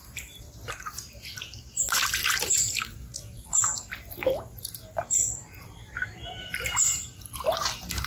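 A hooked fish thrashing at the surface of shallow water, making a series of short splashes, about five over several seconds, with wading through shallow water near the end.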